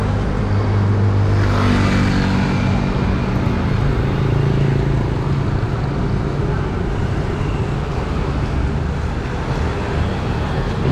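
Road traffic: vehicle engines running steadily as traffic goes by, with a vehicle passing close about one and a half seconds in.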